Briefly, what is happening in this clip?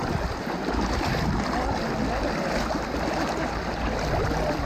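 People wading through knee-deep river water: legs pushing through the current, with steady splashing and sloshing.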